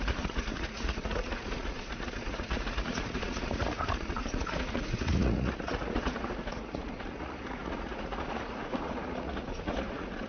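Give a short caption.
Mountain bike ridden over loose rocky ground: tyres on stones and the bike rattling, with many short knocks throughout.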